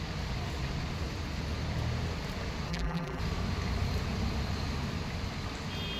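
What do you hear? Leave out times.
Steady rumble of road traffic and street noise.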